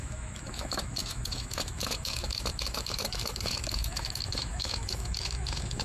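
Rapid irregular light clicks and taps as a hand handles the ball-joint end of an adjustable rear camber arm on concrete. The clicks start about half a second in and are thickest in the middle.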